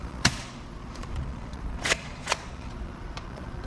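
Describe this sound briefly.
Bug-A-Salt 3.0 salt gun being cocked and fired: about six or seven sharp snaps and clacks at irregular spacing.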